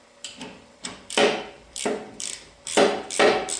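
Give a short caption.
Ratchet wrench clicking as it is swung back and forth, undoing a nut that is turning its stud out of the top of a Triumph Spitfire's rear differential.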